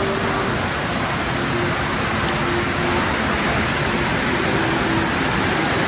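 Fountain water splashing: a steady, even rush of noise.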